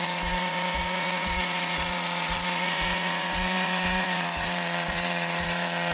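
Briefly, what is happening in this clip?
Mini tiller's 42.7cc single-cylinder, air-cooled two-stroke engine running loud and steady at high speed while its tines churn dry soil.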